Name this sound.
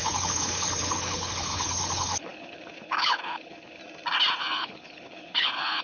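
partridge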